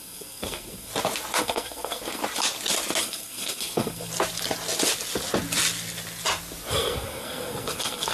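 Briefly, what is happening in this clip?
Trading-card hobby box and its wrapped pack being opened by hand: plastic wrapper crinkling and tearing, with cardboard and cards handled.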